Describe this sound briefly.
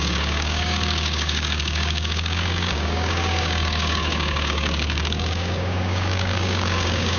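Rayco RG50 stump grinder's engine running steadily under load while its toothed cutter wheel grinds through a stump.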